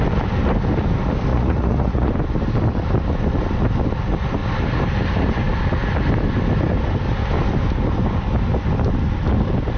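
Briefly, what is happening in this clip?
Steady wind noise over the microphone of a camera on a bicycle ridden at speed.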